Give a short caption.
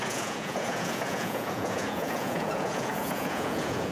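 Container flat wagons of a long freight train rolling past close by: a continuous loud noise of steel wheels on the rails.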